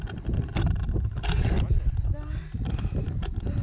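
Wind rumbling on a handheld camera's microphone, with clicks and rustles from handling the camera and the paragliding harness gear.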